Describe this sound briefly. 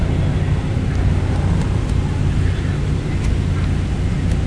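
Steady low mechanical hum and rumble, with a few faint ticks.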